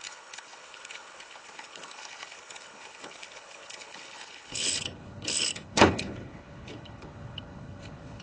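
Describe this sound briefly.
Metal tools clicking and clinking in short, irregular bursts as a wrench works the bolts of a homemade hub puller fitted to an MGB's rear axle hub, drawing the hub off the half-shaft.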